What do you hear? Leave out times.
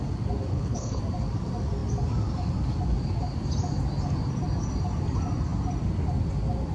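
Outdoor ambience: small birds chirping in short, scattered calls over a steady high insect trill and a constant low background hiss.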